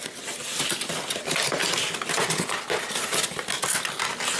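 Cardboard retail box being opened by hand: its flaps and paperboard insert scraping, crinkling and tapping in an irregular run of clicks and rustles.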